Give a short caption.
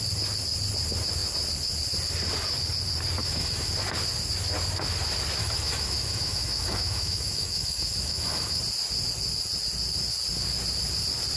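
Steady, high-pitched chorus of night insects in tropical forest, an unbroken shrill buzz.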